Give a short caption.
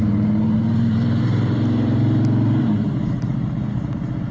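1970 Chevrolet Chevelle SS V8 engine idling with a few short blips of the throttle.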